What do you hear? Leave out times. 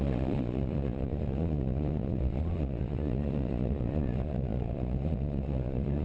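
Steady, loud rush of airflow buffeting the microphone of a camera mounted on a hang glider in flight.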